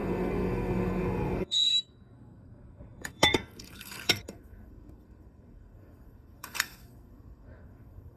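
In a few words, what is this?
microwave oven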